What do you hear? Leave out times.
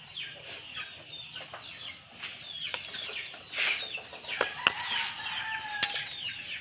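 Chickens clucking, with many short, high chirps running throughout, and a few sharp taps now and then.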